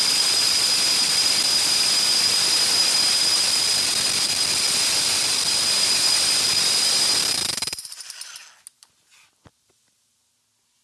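Bosch RH540M rotary hammer's brushed motor running at full speed with a steady high whine, its brush housing open; it is switched off about seven and a half seconds in and winds down within a second, followed by a few light clicks.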